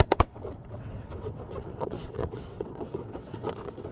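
Hands pressing and handling a plastic side-mirror cap and cover on a Subaru side mirror: a quick run of three sharp plastic clicks just after the start, then light scraping and small taps.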